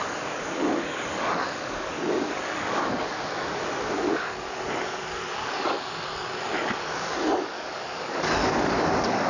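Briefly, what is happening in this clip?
Pressure washer jet hissing against the side of a pickup truck and its running board, swelling and fading as the wand sweeps.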